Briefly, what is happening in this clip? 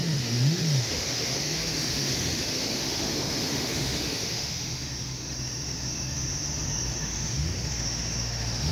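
Surf breaking, with wind on the microphone.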